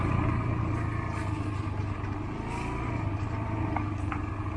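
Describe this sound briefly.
Yamaha XTZ 125's single-cylinder four-stroke engine running over a rough dirt trail, its note rising and falling with the throttle.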